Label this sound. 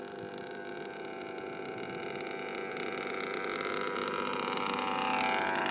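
RC car engine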